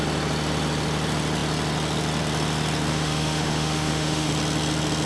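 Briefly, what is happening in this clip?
Induction cooktop humming steadily from its cooling fan and coil, with faint frying from the pan.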